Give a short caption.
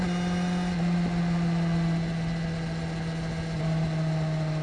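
2017 BMW S1000RR's inline-four engine, first running at steady revs while cruising.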